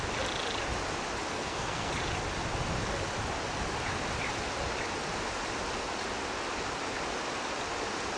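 Steady rushing of the Ouzoud waterfall and river, an even, unbroken roar of water.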